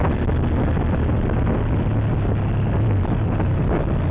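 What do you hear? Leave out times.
Motorcycle engine running at road speed.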